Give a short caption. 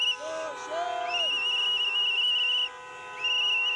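Whistle blown in long, high, steady blasts.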